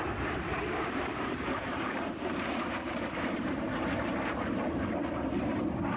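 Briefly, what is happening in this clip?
North American F-86 Sabre jet flying a display, its jet engine heard as a loud, continuous noise.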